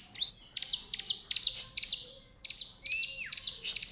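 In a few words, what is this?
prinia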